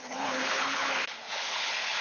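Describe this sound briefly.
Rally car engines revving hard through a snowy corner, cars passing one after another, the pitch climbing and dropping again and again as the drivers change gear and lift off, over a steady hiss of tyres on the snowy road.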